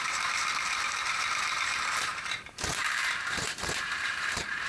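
Robot lizard toy's small electric motor and plastic gearbox whirring with a fast ratchety clicking as its legs run. It stops briefly about halfway, with a few sharp knocks, then runs on.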